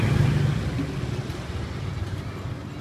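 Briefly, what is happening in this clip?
Street traffic.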